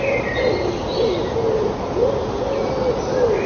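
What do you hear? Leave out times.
Birds calling.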